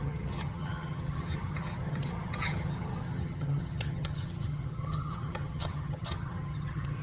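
Small plastering tool scraping and rubbing fresh cornice cement on a plaster cornice mitre as it is finished off, in irregular light scrapes and clicks. A steady low hum runs underneath.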